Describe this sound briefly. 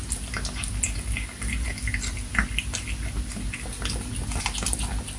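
Kitten chewing wet cat food from a plastic bowl.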